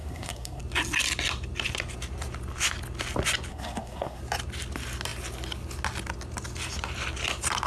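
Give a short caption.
Blue stretchy slime being kneaded and pressed by hand, giving irregular sticky pops and crackles.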